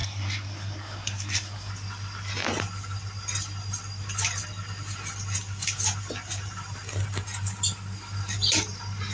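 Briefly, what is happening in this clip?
White sandwich bread torn by hand into small pieces that drop into a glass bowl: faint tearing and scattered light clicks.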